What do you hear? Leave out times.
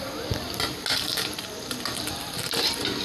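A chicken-and-egg-stuffed flour pastry deep-frying in hot oil, sizzling steadily.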